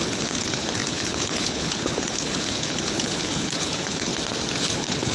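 Light rain falling, scattered drops ticking and crackling irregularly on plastic rain sheets and leaves over a soft steady hiss.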